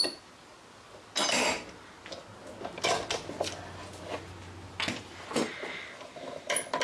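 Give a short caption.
Bench handling sounds: metal bar clamps and wooden blocks being moved and set down. They come as irregular clicks and knocks, with a few sharp clacks.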